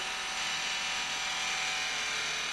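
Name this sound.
power tool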